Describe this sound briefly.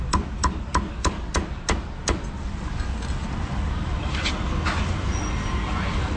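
Meat cleaver chopping roast pork on a thick round wooden chopping block.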